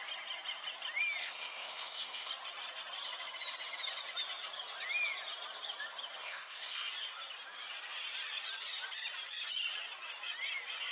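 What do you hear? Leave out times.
A dove cooing: a low, repeated two-part coo, about seven phrases.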